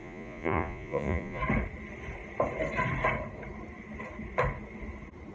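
Kitchenware being handled: a sharp knock about half a second in, then a string of lighter clinks and knocks. This is a plastic salt shaker being set down and a glass bowl of stock being handled on its plate.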